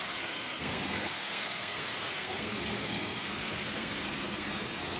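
Steady loud hiss and whir of a garment-factory sewing floor, with industrial sewing machines running; a steady low hum joins about halfway through.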